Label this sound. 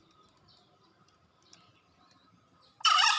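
junglefowl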